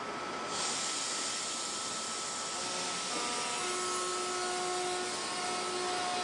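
Sorefame-built CPTM 5500 series electric train pulling out and rolling past at close range, with a steady rushing noise. The hiss rises suddenly about half a second in, and from about two and a half seconds in steady whining tones at several pitches join it.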